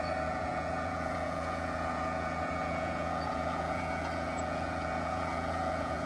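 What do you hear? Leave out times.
Allis-Chalmers crawler tractors' Detroit Diesel two-stroke engines running steadily under load while pulling ploughs.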